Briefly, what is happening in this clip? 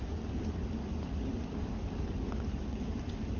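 Steady light rain falling, with scattered individual drops ticking, over the even low rush of the river's flowing water.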